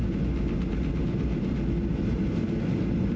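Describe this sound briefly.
Cabin noise inside a Boeing 737-800 taxiing on the ground: a steady low rumble with a constant hum from the CFM56 engines at taxi power, heard through the cabin.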